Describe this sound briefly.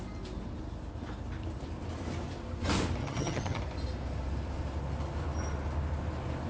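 Ride noise on the upper deck of a Scania N94UD double-decker bus under way.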